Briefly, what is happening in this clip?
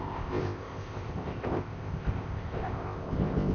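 Running sound inside a Tobu 10080/10050-type commuter train under way: a steady low rumble of wheels on rail with irregular clacks as the wheels pass over rail joints.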